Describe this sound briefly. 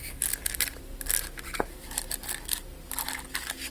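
Long acrylic fingernails tapping and scratching across the tiny shells glued over a seashell-covered jewelry box: a dense, irregular run of light clicks and scrapes.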